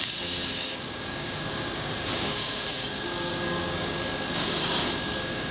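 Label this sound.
airbrush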